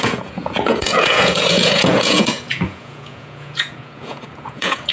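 Knocks and rubbing handling noise close to the microphone, loudest for about a second and a half near the start, then a faint low hum with a few scattered clicks.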